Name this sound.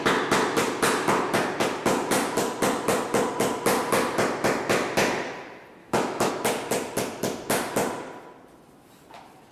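hammer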